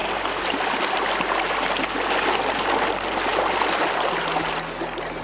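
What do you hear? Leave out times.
Water from a small mountain stream rushing and trickling over stones.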